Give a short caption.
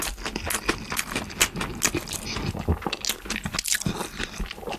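Close-miked chewing of a mouthful of yeolmu bibimbap (rice with young radish kimchi, bean sprouts and cabbage): a steady run of wet mouth clicks and small crunches.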